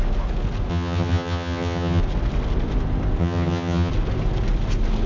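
Car in second gear on a wet road in the rain, heard from inside the cabin: steady engine and tyre noise with rain hitting the car.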